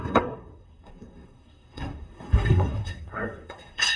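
Metal flat bar clinking down, then a heavy wooden timber block thudding onto a wooden door sill and scraping as it is shifted into place.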